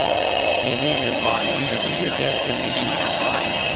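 Ambient background track of a subliminal audio: high, chime-like ringing tones that come and go over a steady low hum and held high tones.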